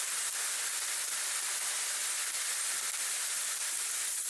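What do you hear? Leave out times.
Willow rods rustling and scraping against willow uprights as they are woven into a fence.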